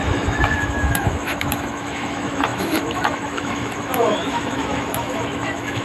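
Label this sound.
clicks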